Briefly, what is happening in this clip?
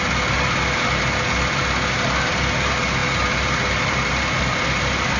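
Aerial ladder fire truck's diesel engine running steadily, a low pulsing rumble, with two faint steady tones above it.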